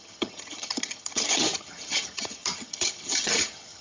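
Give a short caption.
Packing tape peeled and a cardboard shipping box opened, heard as separate sharp cracks and taps.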